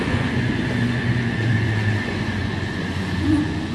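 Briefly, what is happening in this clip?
Sydney Trains H-set OSCAR electric multiple unit drawing into the platform and slowing, its traction motors whining and falling steadily in pitch as it brakes.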